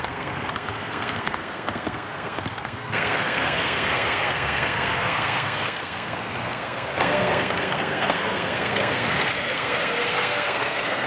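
Lionel O-gauge model trains rolling on three-rail track: a steady rushing rumble and clatter of wheels and motors, jumping abruptly in level several times.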